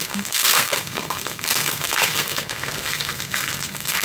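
Plastic bubble wrap crinkling as it is handled, in several short rustling bursts, the loudest about half a second in.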